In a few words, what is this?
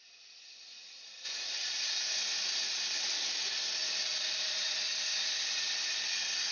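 bandsaw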